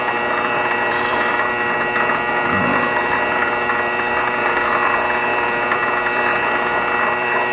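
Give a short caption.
Grizzly G0768 lathe running at slow speed: a steady hum with several held tones.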